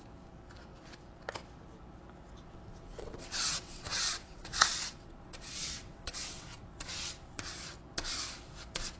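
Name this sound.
paint scraping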